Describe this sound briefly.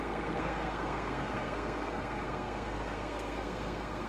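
An engine running steadily.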